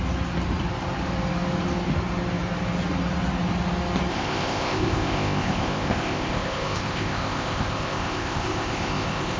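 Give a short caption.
Steady hum of a parked airliner's cabin air conditioning.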